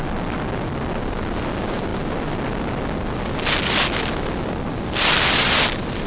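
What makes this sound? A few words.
wind noise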